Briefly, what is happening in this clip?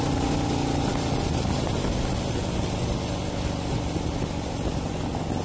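Harley-Davidson V-twin motorcycle engine on the move.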